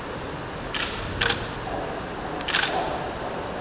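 Camera shutters clicking three times, the first two close together about a second in and the third near three seconds, over a steady low room hum.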